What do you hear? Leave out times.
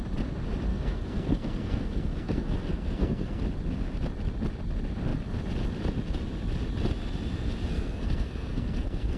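Steady wind noise buffeting the microphone of a Yamaha XSR900 motorcycle cruising at about 100 km/h.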